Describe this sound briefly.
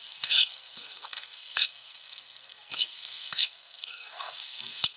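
Green peas sizzling in hot spiced oil in a metal kadhai.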